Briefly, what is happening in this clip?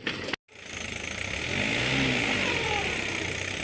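Mahindra farm tractor's diesel engine working hard under load, pulling a trailer heaped with soil out of a pit while its rear wheel spins up dust.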